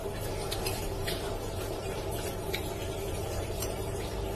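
Someone eating with a metal spoon from a plate: a few scattered soft clicks and ticks of the spoon and mouth, over a steady low hum.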